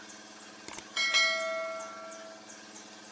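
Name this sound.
metal clang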